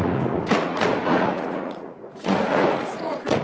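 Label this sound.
explosion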